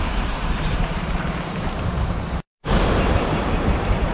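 Wind buffeting the microphone of a camera on a moving road bike: a steady rushing noise with a low rumble underneath. It drops out for a moment about two and a half seconds in.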